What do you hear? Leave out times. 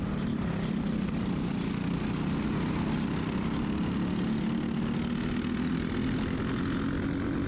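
Briggs & Stratton LO206 four-stroke single-cylinder kart engine racing at full throttle, heard on board the kart.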